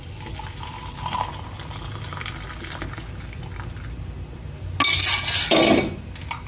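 Metal saucepan of milk tea being handled on the stove: faint clinks, then two loud metal clatters of the pan about five seconds in.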